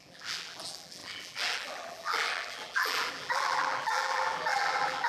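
Large dark-coated protection dog barking repeatedly while held on a leash, aimed at a decoy in a padded suit. The barks start about half a second in, grow louder and come about every half second.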